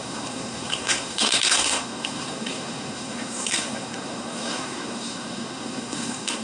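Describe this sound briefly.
A dog tearing the paper wrapping off a chew treat and gnawing at it: a few short crinkling, crunching sounds.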